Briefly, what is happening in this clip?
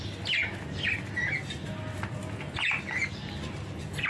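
Budgerigars chirping in short, scattered calls, with wing flapping.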